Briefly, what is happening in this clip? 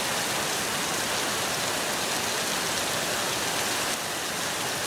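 Heavy thunderstorm rain pouring steadily, a dense, even rush of water without a break.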